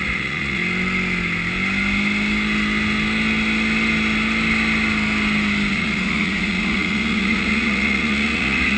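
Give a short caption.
Snowmobile engine running under changing throttle.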